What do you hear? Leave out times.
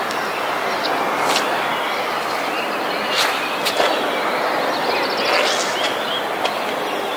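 Outdoor ambience.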